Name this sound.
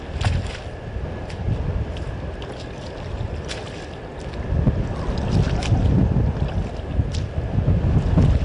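wind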